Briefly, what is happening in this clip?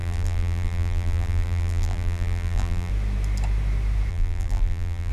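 Steady low electrical hum with a dozen or so scattered, light computer-mouse clicks.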